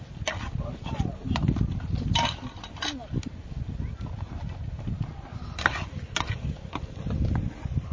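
A metal ladle stirring and knocking in a pan of eggs cooking over a wood fire: scattered sharp clicks over a low, uneven rumble, with faint voices.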